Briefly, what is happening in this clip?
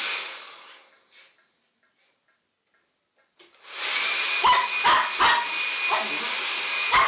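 A hair dryer blowing with a thin high whine while a dog barks at it again and again.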